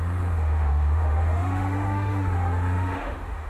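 Lada Niva's engine revving under load as the 4x4 pushes through slushy snow. The pitch climbs for about a second and a half, then falls away sharply near the end as the throttle is lifted.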